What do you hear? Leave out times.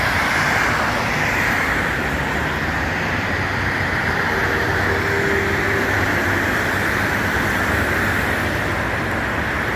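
Steady city road-traffic noise: a continuous rumble of passing cars.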